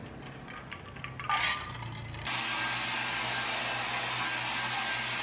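Handheld hair dryer running steadily, an even rush of blown air over a low motor hum, starting abruptly about halfway through. Before it comes a brief hiss about one and a half seconds in.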